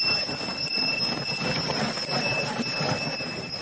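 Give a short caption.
Harness bell on a sleigh horse ringing steadily as the horse trots, with the horse's hoofbeats underneath.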